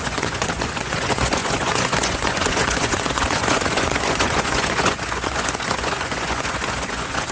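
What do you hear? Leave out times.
Rain falling on an umbrella: a steady, dense patter of drops on the fabric.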